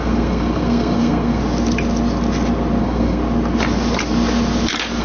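Scattered light clicks and scrapes of insulated wire and alligator clips being handled on a brass pipe, the sharpest ones about four and four and a half seconds in, over a steady low hum.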